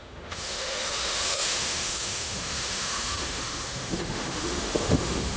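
Narrow gauge 0-4-0 saddle tank steam locomotive hissing steam steadily as it moves off, the hiss starting about half a second in.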